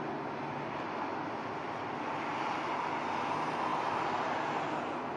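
Road traffic noise: a steady wash of vehicles driving along the road, swelling a little past the middle as a vehicle passes close.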